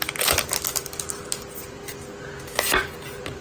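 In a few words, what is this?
foil wrapper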